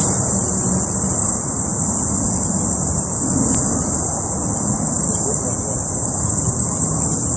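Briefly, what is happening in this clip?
Steady high-pitched insect chorus, typical of crickets, over a low rumble of background noise.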